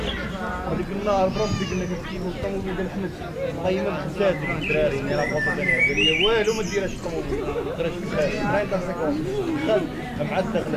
Perugia, Italia - guys chilling on the green grass
guys speaking, birds, traffic
[XY: smk-h8k -> fr2le]